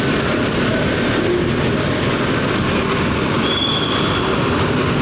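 Coach bus driving slowly up a steel ferry loading ramp: a loud, steady mix of engine and rolling noise, with a brief high squeal about three and a half seconds in.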